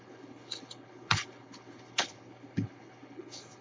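Trading cards and packs being handled on a tabletop: three sharp taps about a second apart, two with a low thump, among faint soft rustling.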